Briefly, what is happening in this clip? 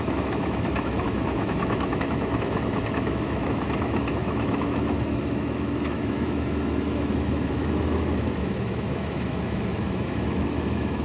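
Sany SY95C excavator's diesel engine running steadily while its hydraulics work the boom and blade.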